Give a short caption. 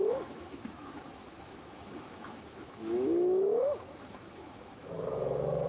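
Spotted hyena whooping.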